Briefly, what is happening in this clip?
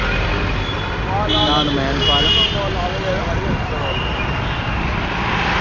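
Busy city road traffic: car, auto-rickshaw and motorbike engines running together in a steady low rumble.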